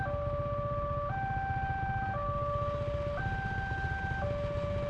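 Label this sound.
crossing alarm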